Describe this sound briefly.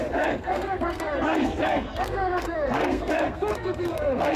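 A crowd of protesters chanting a slogan together, repeating it over and over in a steady rhythm.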